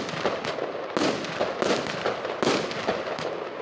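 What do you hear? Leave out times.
A 25-shot, 1-inch consumer fireworks cake firing.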